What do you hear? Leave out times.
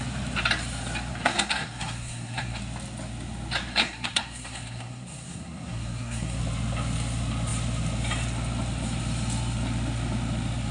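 Sany mini excavator's diesel engine running steadily.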